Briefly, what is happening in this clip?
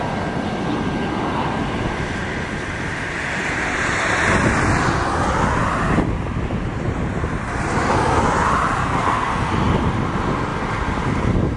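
Boeing 737-800 on final approach with gear down, its CFM56 jet engines droning steadily as it passes and flies away. The noise carries slow sweeping whines that rise and fall in pitch as the airliner goes by.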